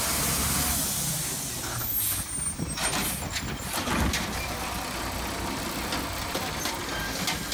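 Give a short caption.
Volvo Octo automated side-loader garbage truck working a cart: the diesel engine runs, its pitch rising and falling as the hydraulic arm lifts and tips the cart. Air brakes hiss, and there are sharp bangs of the cart and arm.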